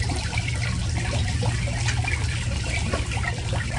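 A person chewing crispy fried fish, faint scattered crunching ticks over a steady low background hum.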